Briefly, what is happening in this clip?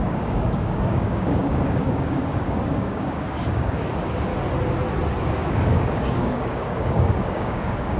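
Steady rumble of freeway traffic crossing the concrete Interstate 5 bridges overhead.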